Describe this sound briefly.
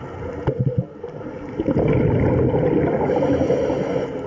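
Underwater ambience with a scuba diver's breathing.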